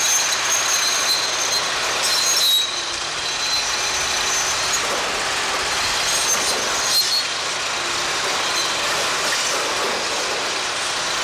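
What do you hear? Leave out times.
Liebherr R964 demolition excavator working, its diesel engine and hydraulics running under load as its demolition tool crunches through concrete and debris falls. High-pitched squeals come and go over the loud, steady din.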